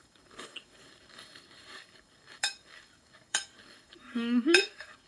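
Crispy strawberry cereal in milk being chewed with faint crunching, and a metal spoon clinking against the bowl twice, about a second apart. Near the end a short hummed "mm" of voice.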